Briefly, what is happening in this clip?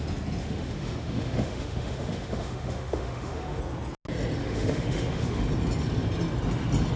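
Street traffic and 71-605 trams running past.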